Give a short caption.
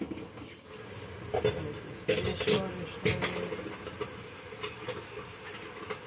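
Kitchen clatter: pots, pans or dishes knocked and set down several times.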